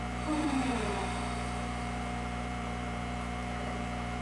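Steady electrical mains hum with several steady overtones. About half a second in, a brief sound slides down in pitch for well under a second.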